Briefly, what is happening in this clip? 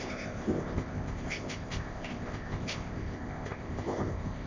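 Train running through a railway station: a steady rumble with scattered sharp clicks of wheels over the track joints.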